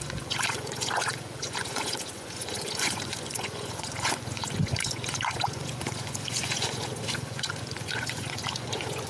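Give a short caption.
Hands digging and squelching in wet mud while picking up small fish: a string of short, irregular wet clicks and smacks.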